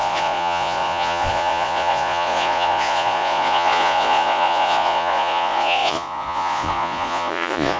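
Baby-food purée squeezed out of a plastic pouch into a plastic cup over a steady kitchen hum. A sharp click about five and a half seconds in cuts the hum short, and a short clatter of handled objects follows near the end.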